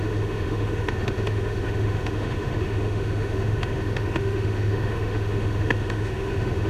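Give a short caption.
Motorboat engine running steadily at low revs: a constant, even hum.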